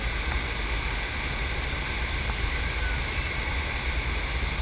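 Steady rush of pumped water streaming over a FlowRider sheet-wave machine, an even hiss over a strong low rumble.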